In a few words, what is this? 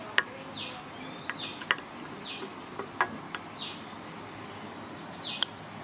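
cutlery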